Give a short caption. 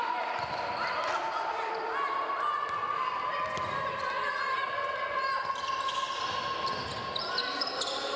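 Live basketball game sounds echoing in a large gym: a basketball bouncing on a hardwood court, with players and coaches calling out throughout.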